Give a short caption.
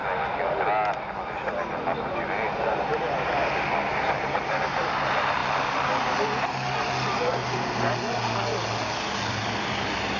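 Beechcraft King Air C90 landing, its twin turboprop engines droning, with a low tone falling in pitch as it comes past. After a sudden break, steady engine and propeller noise as it rolls along the runway, with voices over it throughout.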